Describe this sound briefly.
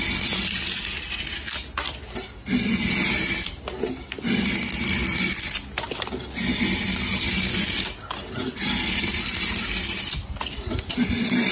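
Curved drawknife shaving a wooden board, hollowing it in a series of about a dozen pull strokes.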